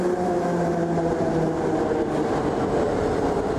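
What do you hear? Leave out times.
Historic Hamburg S-Bahn ET 471 electric train braking into an underground station.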